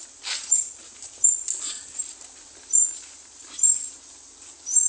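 Night insects chirping: a steady high trill with short high chirps every second or so, and a few faint clicks.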